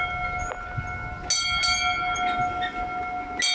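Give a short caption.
A small hanging bell rung by pulling its rope.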